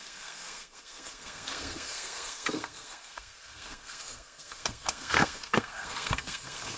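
A caver's oversuit, helmet and gloves scraping and knocking against rock while squeezing through a tight boulder squeeze, a steady rustle broken by irregular knocks, with a cluster of sharper ones about four and a half to five and a half seconds in.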